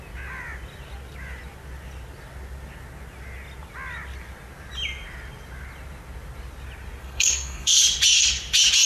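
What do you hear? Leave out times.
Black francolin calling.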